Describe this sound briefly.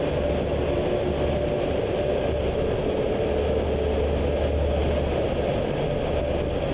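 Ultralight weight-shift trike in flight: the steady drone of its engine and pusher propeller, mixed with wind rushing over the microphone.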